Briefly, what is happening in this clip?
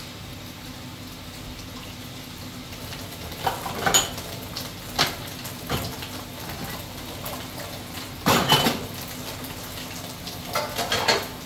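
About a dozen short knocks and clinks at irregular intervals, the sound of hard objects being handled, over a faint steady low hum.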